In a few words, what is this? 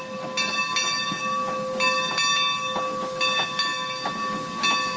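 steam locomotive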